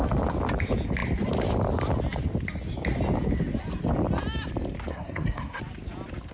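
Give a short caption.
A doubles tennis rally: repeated sharp racket-on-ball strikes and players' footsteps scuffing on a sand-dressed artificial-grass court, with a low rumble of wind on the microphone and a few short calls from the players.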